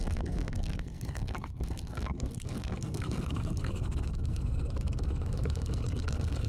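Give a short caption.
ASMR 'helicopter' trigger made right at the microphone: a loud, fast, fluttering rumble of rapid clicks over a deep low rumble, running on without a break apart from a brief dip.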